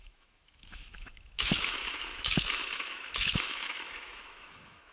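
Three shotgun shots fired in quick succession, a little under a second apart, each followed by a long echo that dies away over a couple of seconds.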